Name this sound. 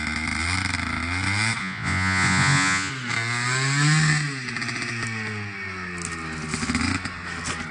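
motorcycle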